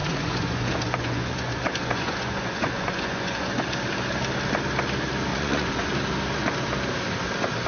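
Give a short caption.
Car engine running at low speed with tyres sloshing through standing floodwater, heard from inside the car, with raindrops ticking on the windscreen and body.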